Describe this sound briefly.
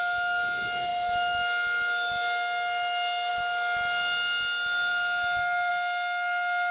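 Federal Signal 2001 DC rotating outdoor warning siren sounding a steady, loud single-pitch tone, the alert (steady) signal, with no rise or fall in pitch. The level swells and dips slightly as the horn turns on its pole.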